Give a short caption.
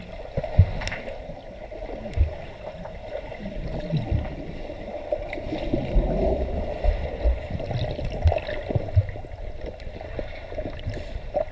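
Pool water heard underwater: muffled bubbling and churning from swimmers in uniform entering and moving through the water, over a steady hum. Scattered dull thumps come through.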